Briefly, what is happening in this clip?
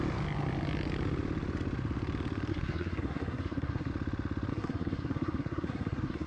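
Enduro motorcycle engine running continuously at riding loudness.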